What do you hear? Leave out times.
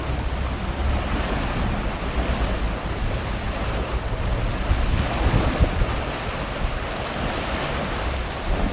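Flood-swollen stream rushing and churning at high water, a steady broad rush, with wind gusting on the microphone as a low rumble.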